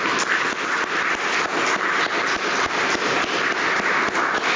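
Audience applauding steadily at the end of a lecture.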